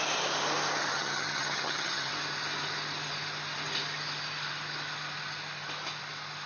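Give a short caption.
Kominato Railway diesel railcar approaching with a steady engine hum.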